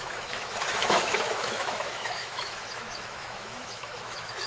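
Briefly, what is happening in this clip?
Birds chirping over a steady hiss.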